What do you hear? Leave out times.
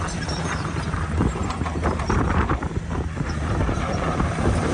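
Heavy diesel engines of a bulldozer and dump trucks running under load, the engine note swelling and easing several times.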